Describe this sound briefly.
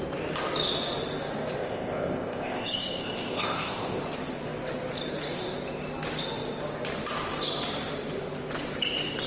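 Men's épée bout on a metal piste: irregular stamps and knocks of fencers' footwork, with short high metallic rings of blades touching, over the steady chatter and hum of a large, echoing sports hall.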